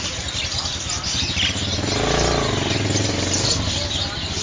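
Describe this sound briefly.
Budgerigars giving short scattered chirps over a low steady hum.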